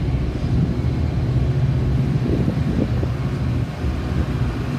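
City street ambience: a steady low engine hum over the rumble of traffic.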